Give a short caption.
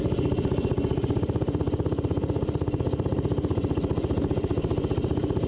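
Minibike engine running loud and steady while riding along a dirt trail.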